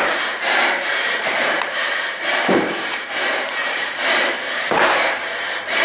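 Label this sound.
exercise noise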